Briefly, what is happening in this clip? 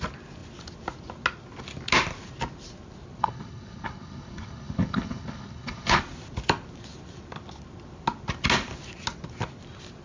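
We R Memory Keepers Sew Ribbon hand punch snapping down through heavy photo paper, one punched slot at a time.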